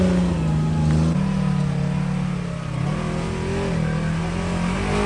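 Off-road vehicle engine revving under load, its pitch rising and falling several times as the throttle is worked.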